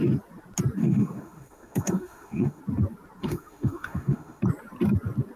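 Computer mouse clicking and its wheel being scrolled, a run of irregular soft clicks and knocks.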